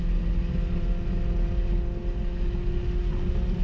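Honda Fit GD3's 1.5-litre four-cylinder engine accelerating hard in fourth gear, its pitch rising slowly as revs climb past 5,000 rpm, heard from inside the cabin over road and wind noise. The engine runs catless 4-2-1 race headers and an Invidia N1 exhaust.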